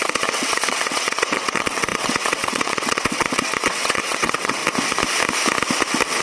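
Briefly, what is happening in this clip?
Professional firework cakes and fountains firing at close range: a dense, continuous barrage of launch bangs and crackle.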